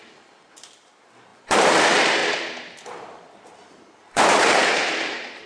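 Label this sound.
gunshot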